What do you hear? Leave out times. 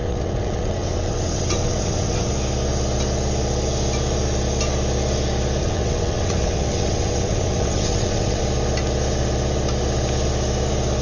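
Generator engine running steadily at high speed, a constant even drone, with fish fillets sizzling in butter in a frying pan and a few light clicks of a spatula.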